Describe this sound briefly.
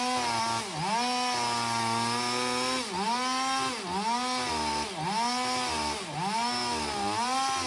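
Two-stroke chainsaw crosscutting a large log, engine running at high revs.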